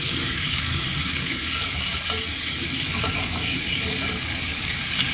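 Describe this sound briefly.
Sliced double smoked sausage sizzling steadily in a frying pan over a small wood-burning camp stove, with a few faint clicks.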